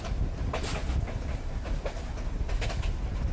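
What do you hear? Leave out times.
Sri Lankan Railways passenger train running at speed, heard from an open doorway: wheels clacking over the rail joints over a heavy low rumble.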